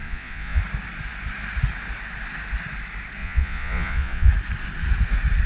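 Small sea waves washing onto the shore, a steady hiss of surf. Gusts of wind buffet the microphone with an uneven low rumble, the loudest part of the sound.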